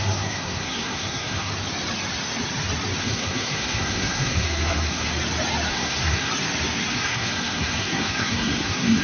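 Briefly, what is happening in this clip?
Traffic on a wet road: motorcycles and other vehicles passing with engine sound and tyre hiss over a steady background hiss.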